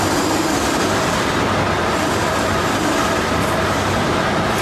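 Chain link fence machine running: steady mechanical noise from its motor and drive as it works the woven wire mesh.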